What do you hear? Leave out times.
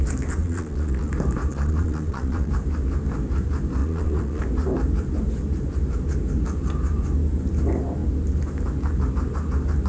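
A young rabbit chewing a chopped vegetable salad of lettuce, carrot and watermelon, picked up close.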